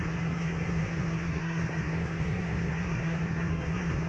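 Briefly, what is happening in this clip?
Car ferry's engines running steadily under way: a constant low hum over an even rush of noise.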